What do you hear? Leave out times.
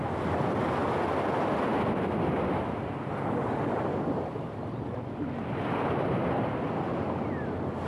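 Small sea waves breaking and washing up a pebble beach.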